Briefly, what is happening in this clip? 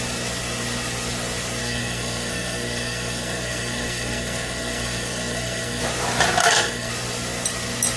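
Hammer blows on a bent steel engine push rod laid on a wooden block, straightening it.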